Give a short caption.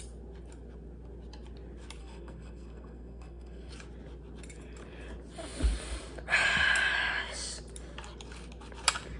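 Plastic chopsticks clicking and scraping against a plastic candy tray as gummy candies stuck in its wells are pried out, light scattered clicks over quiet room tone.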